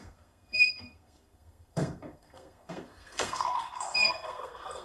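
Key-press beeps from a CNY E900 embroidery machine's control panel: two short high beeps, about a second in and about four seconds in. A click comes about two seconds in, and a soft hissing noise with a faint steady hum fills the second half.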